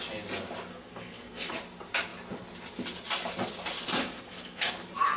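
Sharp clicks and light metallic clatter from a manual wheelchair's frame and parts as it is handled and positioned by hand, a few distinct knocks among them.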